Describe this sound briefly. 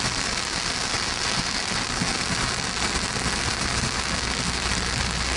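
Brothers Pyrotechnics Krazy Klock display fountain burning: a steady hiss of spraying sparks, dotted with many small crackles.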